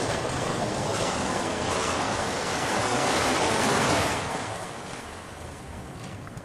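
A soft, even rushing noise with no tune or beat, swelling and then fading down about four seconds in.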